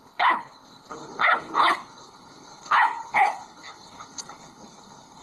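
Small puppy yapping: six short barks, mostly in quick pairs, then a few faint yips before it goes quiet. A thin steady insect trill carries on underneath.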